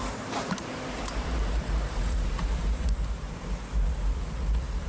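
Wind rumbling on the microphone of a bicycle-mounted camera while riding, over road traffic noise, with a few light clicks.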